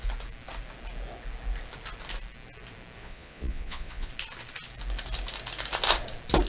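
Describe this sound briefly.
A trading-card pack's plastic wrapper being torn open and crinkled by gloved hands, with the cards inside handled. It comes as quiet, scattered crackles and rips.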